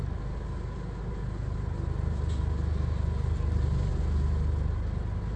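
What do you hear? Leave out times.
Diesel engine of a Scania N230UD double-decker bus heard from inside the passenger saloon as the bus drives through town.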